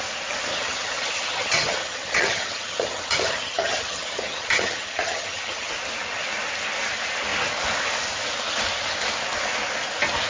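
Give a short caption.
Baby bok choy and garlic frying in a stone-coated nonstick wok with a thin cornstarch sauce, a steady gentle sizzle.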